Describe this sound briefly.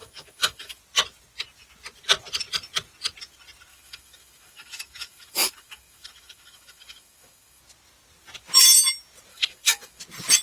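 Spanners and nuts clicking and clinking on a van's front brake back plate and stub axle as the back plate is unbolted, in scattered, irregular taps.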